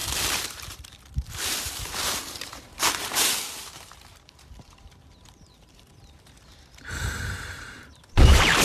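Dry fallen leaves rustling and crackling as a gloved hand pushes through them, in several bursts. The loudest comes near the end. About two-thirds of the way through there is a short buzzing sound.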